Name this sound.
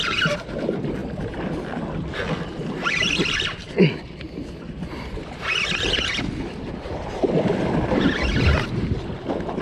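fishing reel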